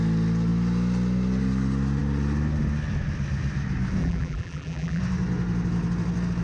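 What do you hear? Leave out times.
Yamaha Bravo BR250 snowmobile's single-cylinder two-stroke engine under way, revving up and down with the throttle.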